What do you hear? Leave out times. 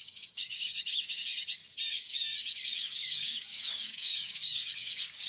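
Dense, continuous high-pitched twittering of small birds.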